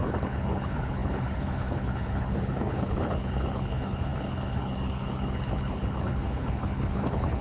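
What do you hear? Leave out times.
Mondial Wing 50i scooter's 50cc fuel-injected engine running steadily at a cruise of about 44 km/h, with wind buffeting the microphone.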